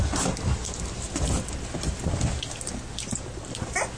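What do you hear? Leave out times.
Three-week-old Standard Schnauzer puppies wrestling and play-biting: irregular scuffling, mouthing and chewing noises, with a few short, high squeaks.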